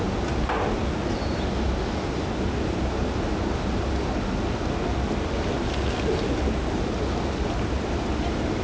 Poznan, Golecin district, at Rusalka lake - water outlet
recording at a concrete structure - a housing for a large water outlet. water from the lake drains at that place. the gush of water was recorded at the back of the structure thus it sounds as if it was low pass filtered. it creates nice, full drone that spreads around the area. also voices of nearby strollers, runners, bikes, playing kids, trains and myriads of birds.